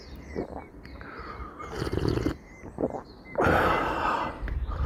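Decoy duck calling in a few raspy quacking bursts, the loudest and longest about three and a half seconds in.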